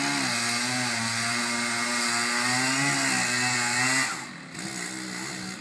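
Two-stroke chainsaw running hard in a tree trunk, its engine note sagging and recovering under load. About four seconds in it turns quieter and changes pitch.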